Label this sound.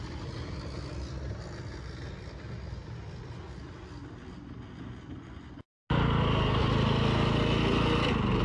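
riding mower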